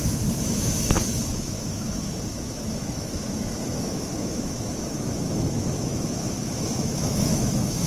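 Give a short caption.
Sea surf breaking over a rocky shore: a steady rush of churning water.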